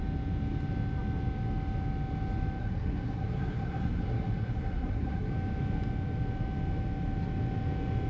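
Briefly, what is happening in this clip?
GE90-115B turbofan of a Boeing 777-300ER heard from the cabin at climb power just after takeoff: a loud, steady rumble with steady whining tones from the engine over it.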